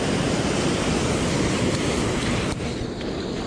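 Heavy sea surf breaking and washing over a rocky shore, a loud steady rush, with wind buffeting the microphone. About three-quarters of the way through the hiss drops away a little.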